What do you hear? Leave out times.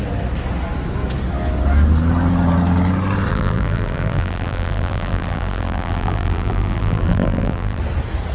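A Toyota GR Supra's engine accelerating.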